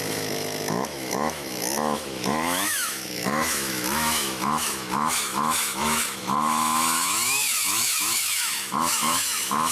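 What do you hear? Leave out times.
Small two-stroke string-trimmer engine running just after starting, with its air cleaner off.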